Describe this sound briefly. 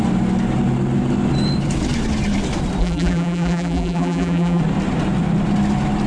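Diesel engine and running noise of an Ikarus EAG E94 bus on Scania running gear, heard inside the passenger cabin while under way.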